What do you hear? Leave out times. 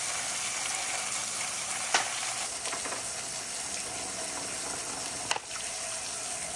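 Water rushing down rain-gutter chutes, carrying a wooden ball rolling along in the stream: a steady hiss of flowing water.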